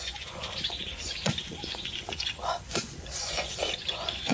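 Heavy cleaver chopping on a wooden stump chopping block, three sharp strikes about a second and a half apart. The last is a quick double chop and the loudest.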